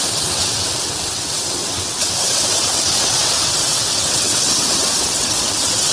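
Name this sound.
noise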